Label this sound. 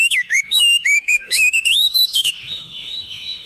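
magpie-robin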